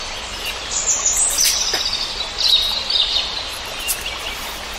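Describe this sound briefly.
Small birds chirping on and off in the background over a faint steady hiss.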